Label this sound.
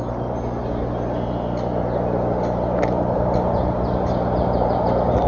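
ambient noise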